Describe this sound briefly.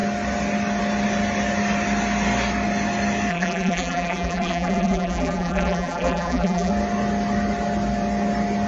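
A steady hum.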